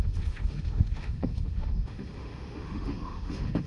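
Wind rumbling on the microphone, with faint scattered ticks and small splashes as a cast net is hauled back up out of the water by its hand line. It is a little louder in the first two seconds.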